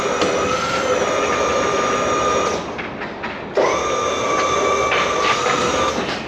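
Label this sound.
power tool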